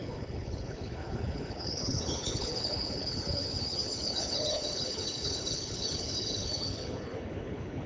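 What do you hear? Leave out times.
Hitachi Rock (ETR 521) double-deck electric train rolling slowly into the station with a steady low rumble and brake squeal.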